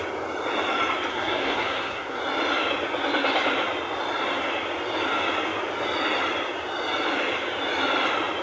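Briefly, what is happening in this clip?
A train running past at close range.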